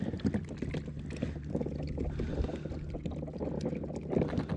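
Many short knocks and rattles on a fishing kayak as things are handled on board, over a steady low hum.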